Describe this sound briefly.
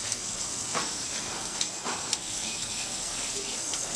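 Salmon fillet searing skin-side down in smoking-hot oil in a cast iron pan: a steady, high sizzle.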